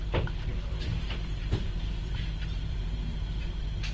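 A knife chopping bananas on a cutting board: a string of sharp, irregular knocks over a steady low hum.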